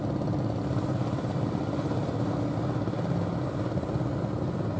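Fishing boat engine running with a steady, unchanging hum.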